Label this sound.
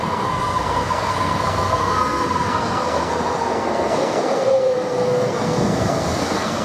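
freight train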